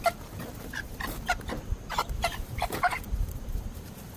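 Puppy scuffling with a rooster, giving a rapid string of short, sharp yips that die away after about three seconds.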